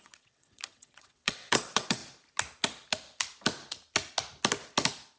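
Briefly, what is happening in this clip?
Jelly-cube slime being squeezed and pressed by hand, giving sharp squishy crackles.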